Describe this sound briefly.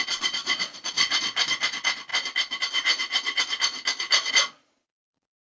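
Small hand file rasping on the selector of a Tippmann M4 airsoft rifle, in rapid back-and-forth strokes. It is cutting clearance into the selector's detent cutaways so the part moves freely.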